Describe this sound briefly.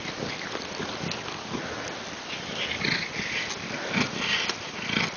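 A cat chewing and tearing at cat grass close up.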